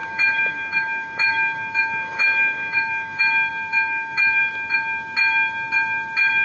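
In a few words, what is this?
crossing bell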